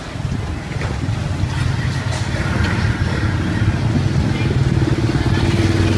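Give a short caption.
Street traffic: a low rumble with two motor vehicles passing.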